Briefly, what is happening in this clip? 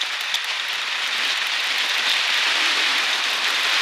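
Rushing wind on the microphone and tyre noise on asphalt from a Schwinn Krate muscle bike coasting fast downhill.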